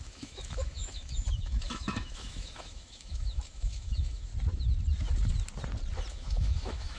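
Birds chirping in short high notes, mostly in the first second and a half, over a low rumble of wind on the microphone. There are a couple of knocks as hollow concrete blocks are set in place.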